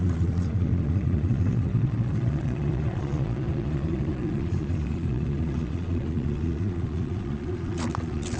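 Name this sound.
pickup engine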